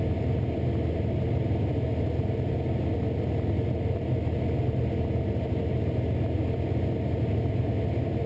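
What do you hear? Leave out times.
Light propeller aircraft in flight: its engine and propeller run steadily without change, heard loud from a camera mounted outside under the wing.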